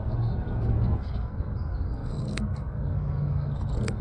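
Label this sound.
scissors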